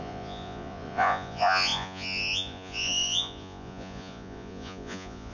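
Dog behind a fence barking twice, then giving three short, high-pitched whines that rise at the end.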